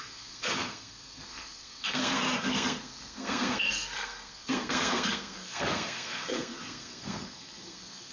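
Several irregular knocks and clattering scrapes over a steady hiss, with the loudest run in the middle.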